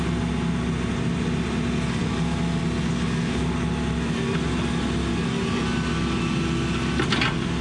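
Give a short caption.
Excavator's diesel engine running steadily at working speed as the bucket digs a trench, heard from inside the cab.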